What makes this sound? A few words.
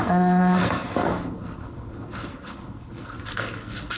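woman's voice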